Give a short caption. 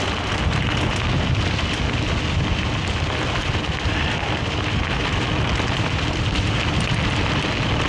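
Vehicle tyres running over a loose gravel road: a steady crackling hiss of crunching stones, with scattered sharper ticks of flicked gravel.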